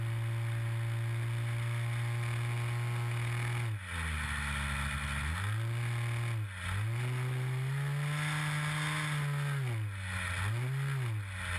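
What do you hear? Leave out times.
Nitro glow engine of a Big Stik 60 RC plane, heard close up from the plane itself, running loud at a steady high pitch.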